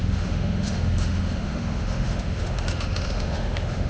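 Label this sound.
ambient rumble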